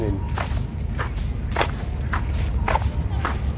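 Footsteps of a person walking at a steady pace, a little under two steps a second.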